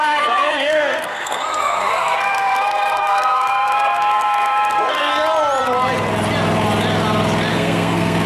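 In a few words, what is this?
pickup truck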